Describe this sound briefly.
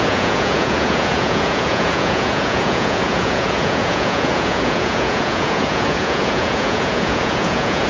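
Heavy rain falling steadily, a dense even hiss with no sudden sounds.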